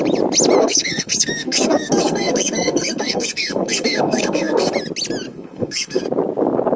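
Squeaky ball being chewed by a dog: rapid high-pitched squeaks, several a second, that stop near the end.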